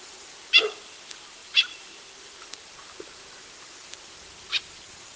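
Three short animal calls: two about a second apart, then a third about three seconds later.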